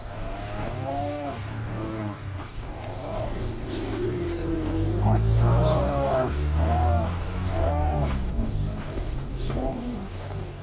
Inauguration du 1er point d'ouïe mondial - Soundwalk - 18/07/2015 - #WLD2015